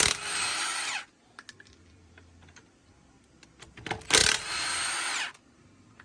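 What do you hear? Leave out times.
Milwaukee M18 Fuel cordless impact wrench zipping lug nuts off a truck wheel.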